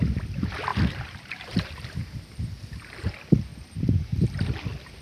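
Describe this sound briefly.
Wind buffeting the microphone outdoors.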